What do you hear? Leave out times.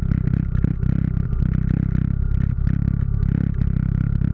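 ATV engine running steadily while the machine travels over a rocky trail, with rattling and clattering as it jolts over the rocks.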